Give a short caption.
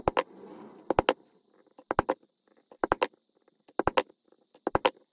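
A mallet striking leatherworking tools.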